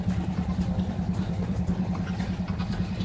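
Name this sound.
boat engine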